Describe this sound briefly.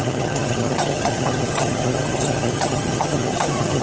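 Steady low mechanical hum with a few level tones in it, broken by scattered light clicks and ticks.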